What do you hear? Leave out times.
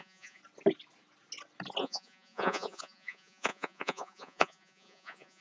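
Handling noises of thread being wound around a paper clip: irregular small clicks, taps and short rustles of fingers, thread and the metal clip against a plastic surface.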